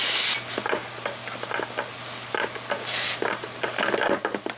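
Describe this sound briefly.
Small plastic toy figurines handled and tapped on a wooden tabletop: a scatter of light clicks and knocks, with two brief rustles of lace fabric being moved over them.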